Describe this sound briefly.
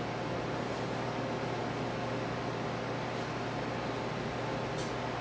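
Café espresso machine pulling a shot: the pump hums steadily under a hiss of water being forced through the coffee.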